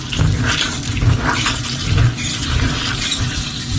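Kitchen tap running onto soaked black beans in a plastic colander in a steel sink, with uneven splashing and small clicks as a hand stirs through the wet beans.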